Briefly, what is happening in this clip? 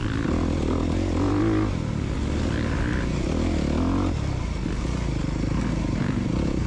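Off-road motorcycle engine running under load, its pitch repeatedly rising and falling as the throttle is opened and closed and the bike accelerates and shifts, over a constant low rumble.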